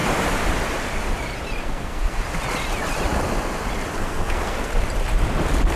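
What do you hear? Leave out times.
Waves breaking and washing over jetty rocks, a steady rushing surf, with wind buffeting the microphone.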